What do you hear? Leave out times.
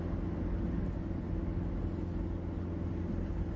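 Car engine running steadily with road noise while driving.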